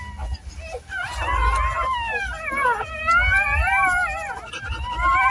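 Newborn puppies crying with high, drawn-out squeals that arch up and down in pitch, several overlapping in the middle.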